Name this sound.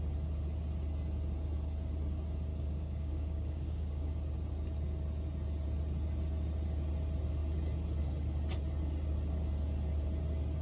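aircraft engine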